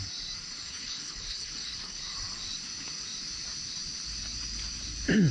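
Steady high chorus of night insects, crickets, running throughout. About five seconds in comes a short loud call that slides down in pitch.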